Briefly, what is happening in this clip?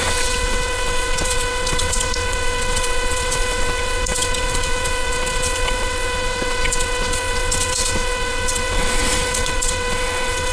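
A steady electrical hum with a high whine in it, and faint, scattered clicks of a computer keyboard as a command is typed.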